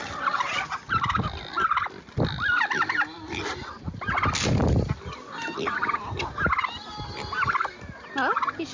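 A turkey calling and gobbling repeatedly in short bursts, with a run of rapid, rattling, falling notes near the end. There is a brief loud bump about four and a half seconds in.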